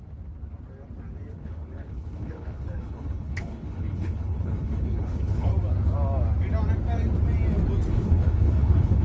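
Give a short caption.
Volvo coach heard from inside its cab.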